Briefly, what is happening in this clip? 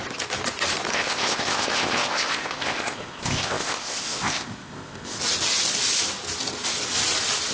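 Paper food wrapping and a thin plastic bag crinkling and rustling as they are folded and handled, a dense run of crackles with two short lulls.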